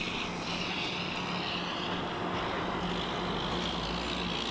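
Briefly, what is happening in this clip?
Heavy diesel engines running steadily, from the excavator and transport trucks.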